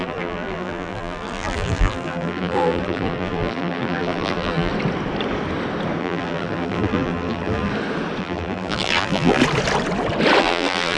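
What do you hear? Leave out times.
Sea surf breaking and sloshing close to the microphone in shallow water, a steady wash of water with irregular louder splashes.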